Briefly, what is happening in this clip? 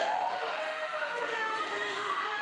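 Basketball game sound in a large echoing gym: a ball bouncing on the court amid players' voices.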